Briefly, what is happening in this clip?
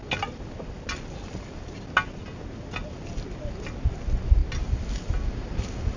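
Long-handled digging tools chopping into dry, rooty garden soil.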